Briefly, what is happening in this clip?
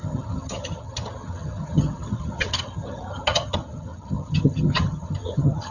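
Metal tools and engine parts clicking and clinking while a Honda Shine motorcycle engine's cylinder head is fitted. Scattered sharp clicks.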